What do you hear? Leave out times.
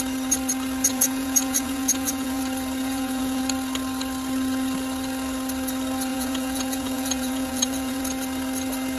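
DoALL automatic surface grinder running, its wheel taking light finish passes across a 1911 frame under flood coolant.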